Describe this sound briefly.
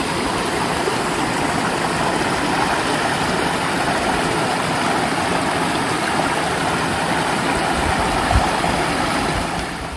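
Mountain stream rushing over a rocky bed, a steady rush of water.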